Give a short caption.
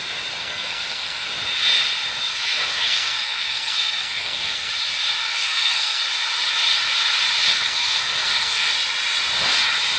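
Airbus A380's four jet engines whining at taxi power as the airliner rolls past, with a steady high whine over a rushing hiss.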